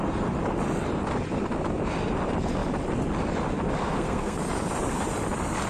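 Steady, loud wind buffeting the microphone of a camera riding along on a moving mountain bike.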